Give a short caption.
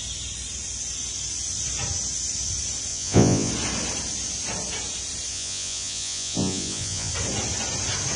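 Steady high hiss of compressed air driving the pneumatic tipping cylinders of a Dumpcar self-unloading railway wagon as its body tips.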